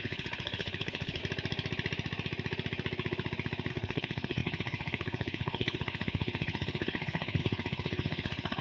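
Single-cylinder diesel engine of a walk-behind power tiller running steadily under load as it works a flooded paddy field, a fast, even putter.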